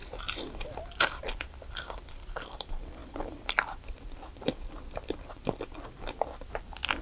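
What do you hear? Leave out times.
Crunching bites into a crisp croffle (croissant waffle), with steady chewing in between.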